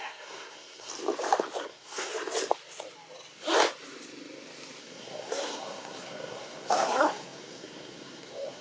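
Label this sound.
animal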